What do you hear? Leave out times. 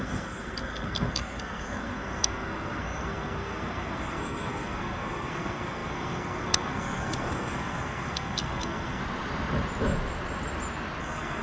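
Steady low outdoor rumble with a hiss above it, with a few faint, sharp ticks scattered through.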